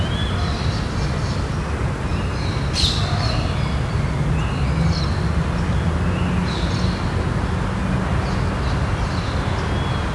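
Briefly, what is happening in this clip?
Outdoor ambience of scattered bird chirps and calls over a steady low rumble.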